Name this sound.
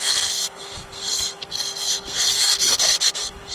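wood lathe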